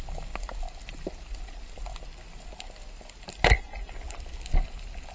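Underwater sound picked up by a camera: scattered crackling clicks over a low rumble, with one loud sharp knock a little past halfway.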